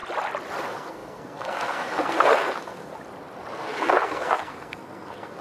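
Rushing water like waves washing in: three swells of water noise about two seconds apart, each building and then fading.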